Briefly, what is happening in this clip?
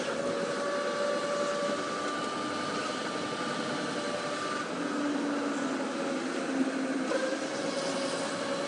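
Electric go-kart motor whining over tyre and rolling noise.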